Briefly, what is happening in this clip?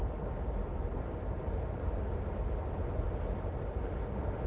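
Steady low rumble of a car being driven along a road: tyre and engine noise, strongest in the deep bass, with no distinct events.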